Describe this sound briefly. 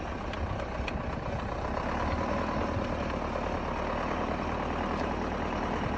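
DT-75 crawler tractor's diesel engine running steadily.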